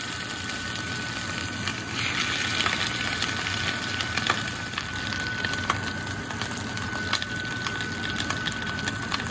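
Meat frying in hot lard in a clay cazuela: a steady sizzle with many small crackles and pops.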